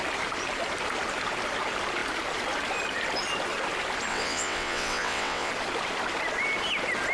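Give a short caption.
A brook running steadily, with small birds chirping over it in several short spells.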